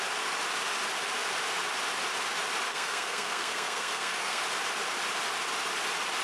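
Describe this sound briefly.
Shallow river riffling over a rocky bed: a steady rush and babble of flowing water.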